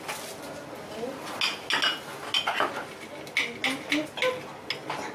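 Cheese grated on a small metal hand grater held against a plate: an irregular run of sharp clinks as the metal knocks and scrapes on the plate.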